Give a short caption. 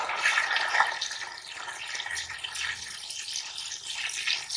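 Water pouring from a garden hose and splashing into a plastic basin as it fills.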